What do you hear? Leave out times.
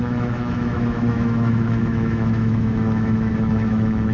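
Lake Renegade amphibian's single pusher-propeller piston engine running steadily at high power while the hull planes across the water, its note drifting slightly lower over the stretch.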